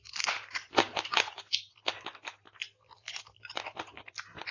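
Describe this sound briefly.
Close-miked chewing and crunching of fried quail: many sharp, irregular crunches as the meat and small bones are bitten and chewed.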